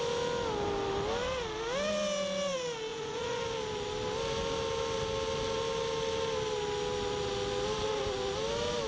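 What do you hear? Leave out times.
Fury FPV race quadcopter's brushless motors and propellers whining, heard from its onboard camera. The pitch swoops up and down sharply again and again as the throttle is punched and cut in acro flying.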